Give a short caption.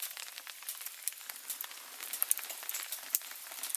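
Rain falling, with many irregular sharp drops tapping on a nearby surface.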